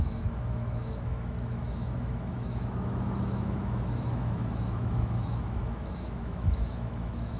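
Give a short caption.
Crickets chirping in a steady, evenly spaced rhythm.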